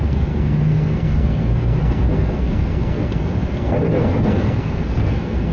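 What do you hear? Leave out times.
Inside a Volvo 7000A articulated city bus on the move: its engine and drivetrain drone steadily, the engine tone rising and falling as the bus pulls along.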